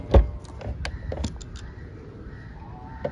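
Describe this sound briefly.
Scattered clicks and knocks of small metal parts being handled while working on a Mercedes-Benz W123 instrument cluster's circuit board, housing and screws.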